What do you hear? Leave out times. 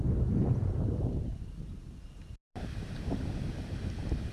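Wind buffeting an open-air camera microphone: a steady low rumbling noise.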